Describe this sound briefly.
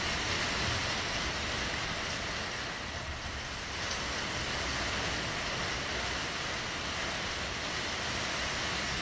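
Heavy rain pouring steadily, a dense even hiss of falling rain.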